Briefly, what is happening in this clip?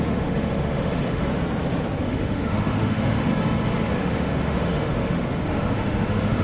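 Four EMD GP9 diesel locomotives, with 16-cylinder two-stroke engines, running as they approach with a train.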